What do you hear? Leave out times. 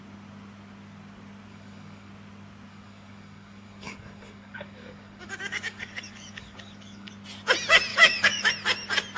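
A steady low hum of room noise.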